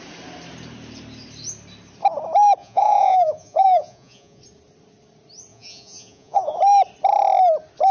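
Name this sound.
dove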